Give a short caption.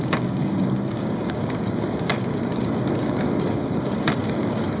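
Inside a moving car on a rain-wet road: a steady rush of tyre and rain noise.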